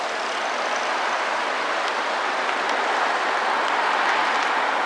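Steady, even rushing background noise that slowly grows louder, with a few faint ticks.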